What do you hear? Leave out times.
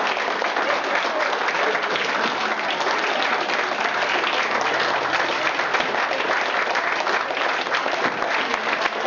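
A roomful of people applauding steadily, with voices mixed in among the clapping.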